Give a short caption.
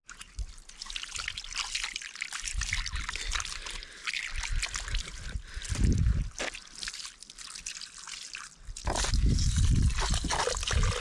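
Water running from a hose pipe into an aluminium pressure cooker pot while the contents are swished and rinsed by hand, with some low bumps from handling the pot.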